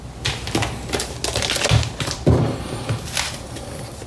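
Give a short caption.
Handling noise from an Ableton Push 2 controller being taken apart: light clicks and knocks of plastic and circuit board on the bench.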